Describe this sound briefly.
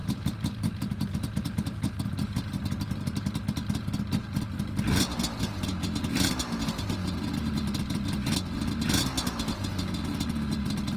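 Yamaha Banshee 350's parallel-twin two-stroke engine, bored .030 over and running pod filters and aftermarket dual pipes, idling while it warms up after a cold start following months of sitting. The throttle is blipped again and again, each time the revs falling back to idle.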